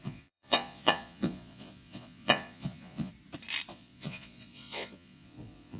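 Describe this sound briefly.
Kitchen food-preparation sounds.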